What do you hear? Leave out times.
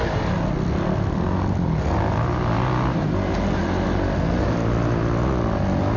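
Off-road motorcycle engine revving up and down as the bike works along a muddy dirt trail.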